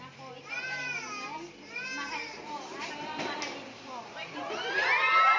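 Women's voices talking. From about four and a half seconds in, a group of women breaks into loud, high-pitched excited squeals and laughter.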